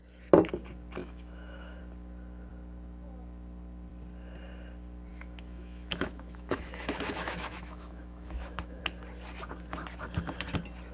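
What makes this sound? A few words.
mallet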